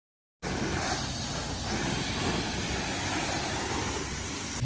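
High-pressure wand of a self-service car wash spraying water onto a pickup truck: a loud, steady hiss that starts abruptly. A steady low hum comes in near the end.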